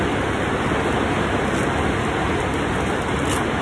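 Steady rushing background noise with a low hum underneath.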